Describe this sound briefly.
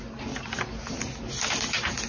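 Hands handling a journal's paper pages, with soft rustling and light clicks.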